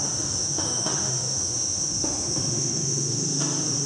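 Chalk tapping and scratching on a blackboard as script is written, a few faint strokes. Under it runs a steady high-pitched drone, the loudest sound, with a low hum.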